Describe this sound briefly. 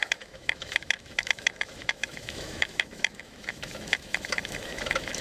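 Mountain bike being ridden fast over a rough, muddy trail: continuous irregular rattling and clatter from the bike as it hits bumps, over the rumble of the tyres on dirt.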